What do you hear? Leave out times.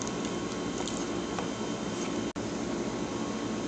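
Steady droning room noise with a few faint light clicks.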